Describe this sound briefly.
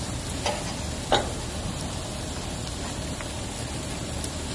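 Gas grill running with seafood sizzling on the grate: a steady crackling hiss, broken by a few light knocks.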